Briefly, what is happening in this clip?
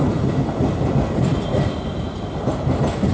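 Passenger train coach wheels clattering over the track in an uneven run of knocks, fading steadily as the rear of the train rolls away.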